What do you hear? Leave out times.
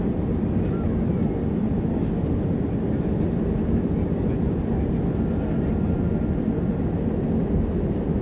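Steady low cabin rumble inside an Airbus A320 taxiing on the ground after landing, its engines running evenly with no change in power.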